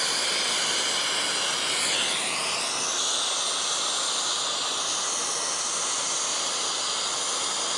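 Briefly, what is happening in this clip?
Air-acetylene torch with a Goss GA14 tip burning, a loud steady rushing hiss of the flame as it heats a black iron pipe nipple for bronze brazing.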